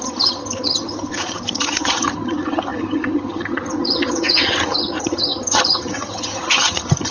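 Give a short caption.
Dry fallen leaves crunching and crackling underfoot in irregular steps.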